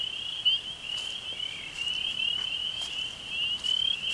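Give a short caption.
A dense, unbroken chorus of many small animals giving rapid, high chirps, with a few faint clicks.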